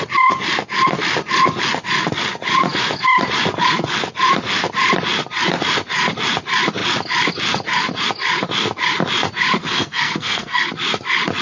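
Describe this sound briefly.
Bow drill.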